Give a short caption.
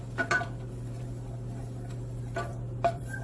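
Wooden spatula knocking and scraping against a stainless steel pan as it spreads cooking oil: scattered clinks in small clusters over a steady low hum.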